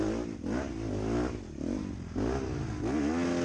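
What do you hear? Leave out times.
Off-road dirt bike engine revving up and down in repeated throttle bursts as it climbs a rough trail.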